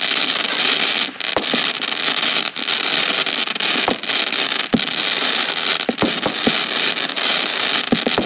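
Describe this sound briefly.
Fireworks going off.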